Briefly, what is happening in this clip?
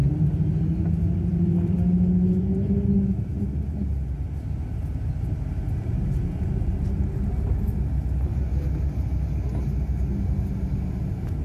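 Steady low engine and road rumble of a moving vehicle.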